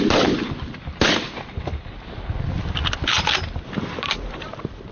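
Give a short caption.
A volley of shotgun blasts from several hunters firing at geese passing overhead.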